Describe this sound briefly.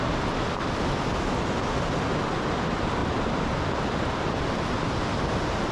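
Steady, even rush of a waterfall and river.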